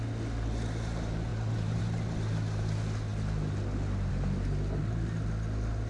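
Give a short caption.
A small boat's outboard motor running at a steady speed, with water and wind noise.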